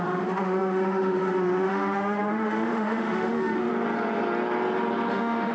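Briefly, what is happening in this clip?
Several Fiat race car engines running hard at full throttle, their pitches rising and falling over one another.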